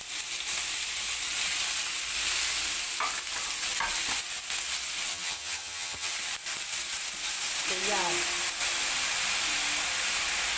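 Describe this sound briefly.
Diced beef sizzling in hot oil in a nonstick wok.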